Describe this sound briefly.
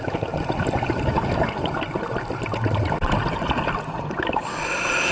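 Scuba regulator breathing heard through an underwater camera housing.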